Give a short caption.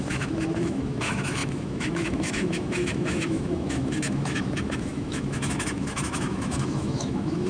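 A marker pen writing on paper on a clipboard.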